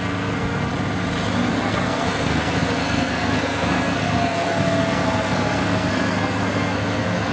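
Heavy house-moving truck's diesel engine running steadily at a low, even pitch, with a faint higher whine that wavers in pitch.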